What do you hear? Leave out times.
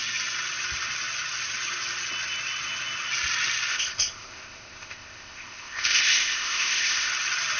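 Digitrax sound decoder in an N gauge Class 52 diesel locomotive model, playing diesel engine sounds through its tiny onboard speaker with the model standing still. The sound is thin and high-pitched, with almost no low end.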